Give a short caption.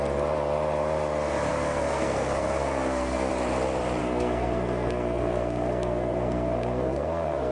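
The 134cc two-stroke engine of a tracked ski-propulsion unit runs continuously while pushing a rider through deep snow. Its pitch dips and comes back up several times as the throttle is eased and reopened.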